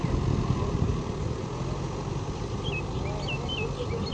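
Mahindra 585 DI tractor's diesel engine running steadily under load as it drives a rotavator through a flooded paddy field, puddling the mud. A few short high chirps come in about three seconds in.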